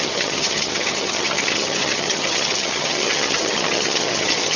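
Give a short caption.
Heavy rain falling steadily: a dense, even hiss of countless drops striking the ground and roofs.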